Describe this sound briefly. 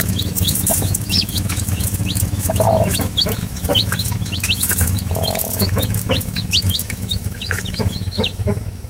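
Newly hatched chicks peeping in short, high, downward-sliding chirps.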